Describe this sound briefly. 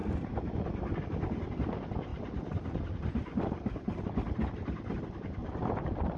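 Fichtelbergbahn narrow-gauge steam train on the move, heard from inside a carriage: a steady rumble and rattle of the wheels on the track.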